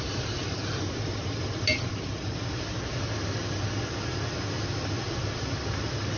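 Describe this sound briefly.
Silicone spatula stirring and scraping beef and spice paste in an enamelled cast-iron pot, with a faint sizzle over a steady low hum.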